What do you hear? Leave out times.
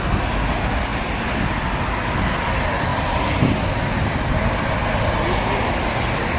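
Steady low rumble of a moving city bus heard from inside: engine and road noise.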